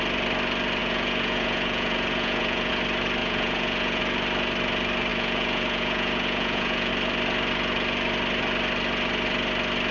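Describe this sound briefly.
Film projector running: a steady mechanical whir with a constant hum and hiss, unchanging throughout.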